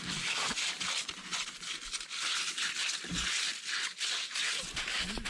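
Irregular crunching and scraping on snow-covered ice as a freshly landed small trout flops about on the end of the line.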